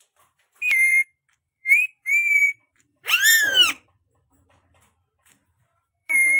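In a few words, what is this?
parakeet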